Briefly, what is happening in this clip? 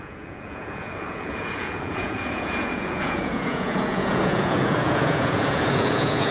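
Boeing E-4B, a four-engined Boeing 747-200B, passing low overhead: its four General Electric CF6 turbofans grow steadily louder, with a high-pitched fan whine that slides down in pitch as the aircraft goes by.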